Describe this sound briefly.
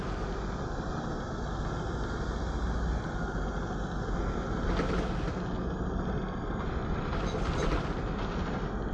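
Inside a moving Volvo B7RLE single-deck bus: steady engine and road rumble, with a faint whine that drifts up and down in pitch.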